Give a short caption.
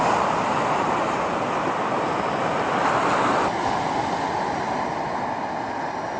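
Steady rushing noise of fast-flowing floodwater.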